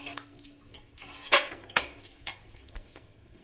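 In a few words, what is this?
spatula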